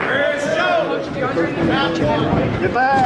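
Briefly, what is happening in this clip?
Several voices shouting and calling over one another in a gym during a wrestling bout.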